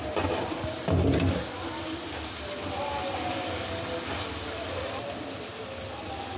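Minced meat (keema) frying in oil in a pan, a steady sizzle, as a wooden spatula stirs and scrapes it. A brief loud clatter comes about half a second in.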